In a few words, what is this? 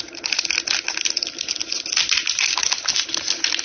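foil wrapper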